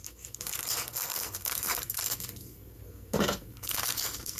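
Plastic wrapper of a trading-card rack pack crinkling and tearing as it is opened by hand. Soft scattered crackles, with one louder rustle a little past halfway.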